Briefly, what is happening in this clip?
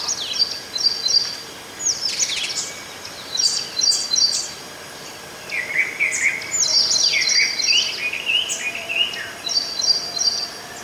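Small birds chirping and calling.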